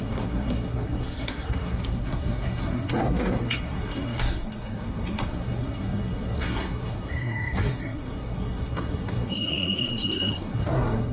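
Knife and cutlery clicking and scraping on the plate while a breaded pork cutlet (tonkatsu) is cut and eaten, a few sharp clicks among them, over a steady low hum. A short high beep sounds a little past two-thirds of the way through.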